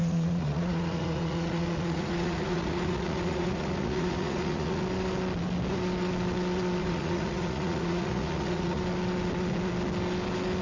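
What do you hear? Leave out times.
Turbocharged Suzuki Hayabusa inline-four engine running hard at speed, with heavy wind rush on the microphone.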